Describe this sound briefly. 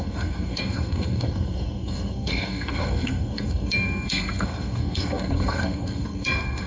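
Wooden spatula stirring and scraping chopped onions and peppers in a large metal pot.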